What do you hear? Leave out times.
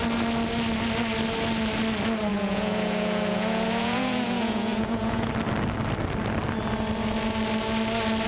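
Steady drone of a small propeller-driven aircraft engine in flight, over wind rush.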